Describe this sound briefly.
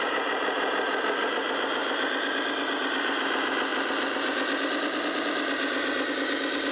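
Radio-controlled heavy truck's sound module playing a diesel engine sound whose pitch rises and falls with the throttle.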